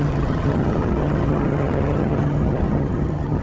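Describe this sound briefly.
Motorcycle running steadily at riding speed, with heavy wind rumble on the microphone.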